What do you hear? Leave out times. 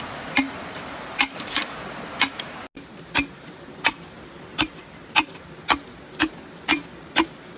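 Machete chopping into a thick green bamboo culm.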